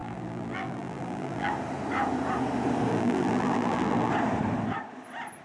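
A dog barks repeatedly, short barks about once a second, while a Ford ambulance van drives past. The van's engine and tyre noise swells to the loudest point about three and a half seconds in, then drops away suddenly.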